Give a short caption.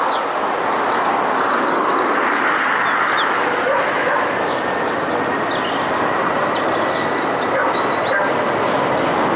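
Small birds chirping in short, quick calls, over the faint steady hiss and thin high whine of the distant Boeing 737-800's CFM56 jet engines spooling up for the takeoff roll.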